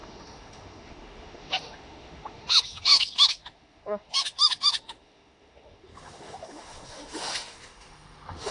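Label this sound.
otter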